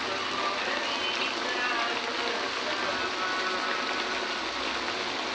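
Squid sizzling and simmering in a wok in the dark ink it has released, a steady, even hiss.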